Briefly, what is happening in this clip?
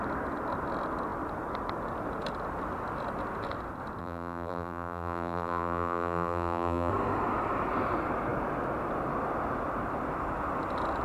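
Steady wind and road noise on the microphone of a camera riding on a moving bicycle.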